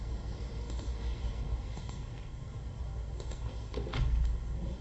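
A few computer mouse clicks, each a quick press-and-release pair, over a low steady hum. The loudest comes about four seconds in.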